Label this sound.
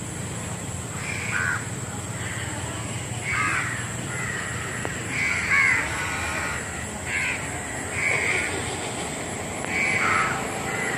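crow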